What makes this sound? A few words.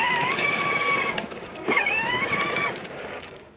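child voice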